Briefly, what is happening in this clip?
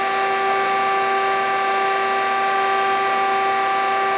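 K.O. Lee 6 x 18 hydraulic surface grinder running with its spindle and hydraulic system on, the table traversing and cross-feeding: a steady hum with several even whining tones that does not change.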